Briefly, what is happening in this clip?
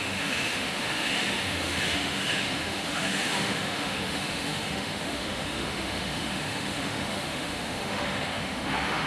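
Factory workshop noise.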